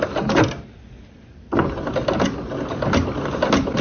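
Domestic sewing machine running a straight stitch: a short run of stitching, a pause of about a second, then steady stitching again from about two seconds in.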